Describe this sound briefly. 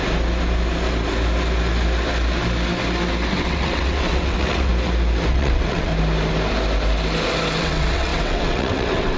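Underfloor diesel engines of British diesel multiple units running loudly in a covered station. A Chiltern Railways Class 168 moves off first.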